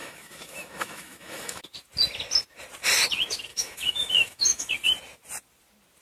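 Small birds chirping in short, repeated calls, mixed with clicks and knocks, for a few seconds; the sound then cuts off abruptly to near silence.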